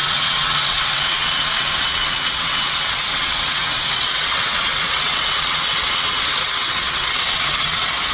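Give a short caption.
Angle grinder running a twisted-knot steel wire cup brush against a rusty steel plate: a steady scrubbing hiss as the wires strip the rust back to bare metal.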